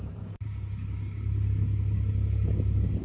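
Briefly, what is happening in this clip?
Steady low rumble throughout, with a flock of sheep close by.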